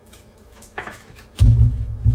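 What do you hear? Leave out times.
Hands handling trading cards on a tabletop.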